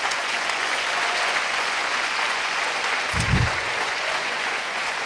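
Theatre audience applauding steadily after a punchline, with a single low thump a little past the middle.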